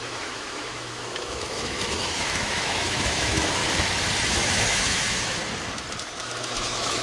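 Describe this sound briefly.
Model trains rolling on metal track, a rushing rumble that swells and fades several times as the trains pass close by. A low electric hum comes and goes in short stretches.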